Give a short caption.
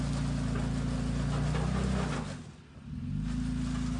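Third-gen Toyota Tacoma's engine pulling steadily as the truck crawls over a sandy rock obstacle in low range.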